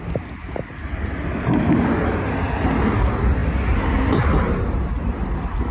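Road traffic: a car passing, its noise swelling through the middle and fading, over a steady low rumble.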